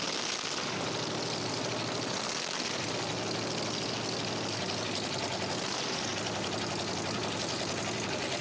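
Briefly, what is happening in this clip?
Jacobs radial aircraft engine in a 1939 Plymouth pickup running loudly and steadily, putting out heavy smoke.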